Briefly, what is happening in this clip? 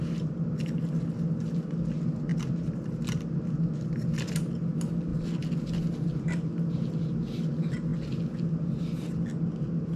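Scattered small clicks and taps of plastic drone parts being handled and fitted together by hand, over a steady low hum.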